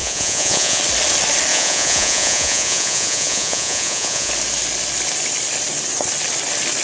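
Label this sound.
frying fish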